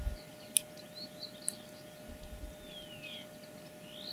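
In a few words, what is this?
linnet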